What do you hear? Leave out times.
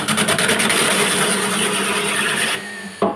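Automatic young-coconut peeling machine (MKS-KLP03) shaving the husk off a spinning coconut.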